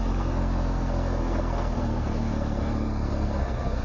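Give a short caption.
BMW GS Adventure's boxer-twin engine under way off-road, its note rising and falling several times as the throttle opens and closes.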